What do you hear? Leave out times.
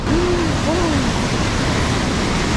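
River rapids.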